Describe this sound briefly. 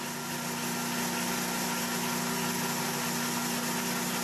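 Metal lathe running under power while a round carbide insert on a boring-head radius cutter turns a ball end on a bar: a steady machine hum with a whine over a hiss.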